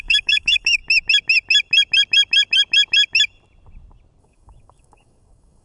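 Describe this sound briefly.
Adult osprey calling.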